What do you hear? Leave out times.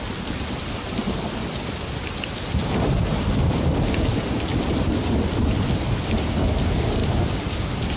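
Thunderstorm: steady rain falling.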